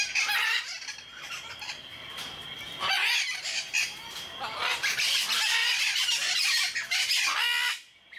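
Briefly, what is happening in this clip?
Yellow-crowned amazon parrot calling: a long run of loud calls coming in bursts with short pauses between them.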